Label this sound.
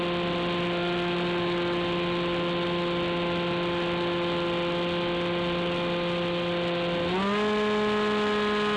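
RC plane motor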